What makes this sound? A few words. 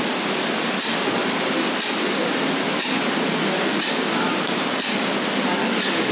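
clock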